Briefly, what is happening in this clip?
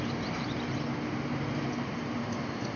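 Diesel engine of a Freightliner SD garbage truck with a New Way body running steadily out of sight.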